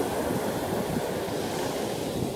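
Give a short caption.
Ocean surf breaking and washing up a beach, a steady roar of waves with some wind.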